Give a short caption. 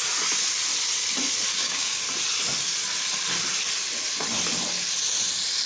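Mutton pieces sizzling in hot oil in a pressure cooker pot as they are browned (bhuna) until they change colour, stirred with a wooden spoon that scrapes and knocks against the pot.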